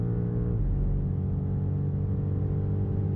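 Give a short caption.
BMW M5 G90's twin-turbo V8 pulling hard at full throttle, heard from inside the cabin.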